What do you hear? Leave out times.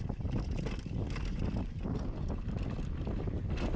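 Mountain bike descending a dirt and gravel trail: wind buffeting the camera's microphone over a steady low rumble of tyres on the ground, with frequent clicks and knocks as the bike rattles over bumps and stones.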